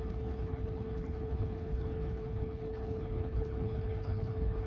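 Airbus A220-300's Pratt & Whitney PW1500G geared turbofans running at takeoff thrust during the takeoff roll, heard from inside the cabin. It is a loud, steady noise with a constant mid-pitched hum over a low rumble.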